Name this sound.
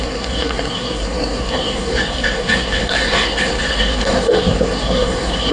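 cricket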